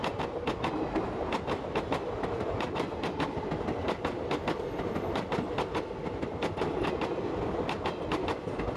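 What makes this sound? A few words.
train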